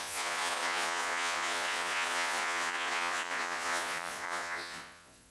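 Audience applauding; the applause dies away about five seconds in.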